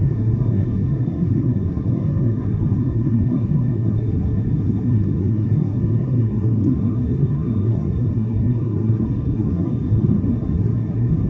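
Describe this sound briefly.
Cabin noise inside an ATR turboprop airliner on final approach: the engines and propellers run with a steady low hum, with a few constant high-pitched tones over it.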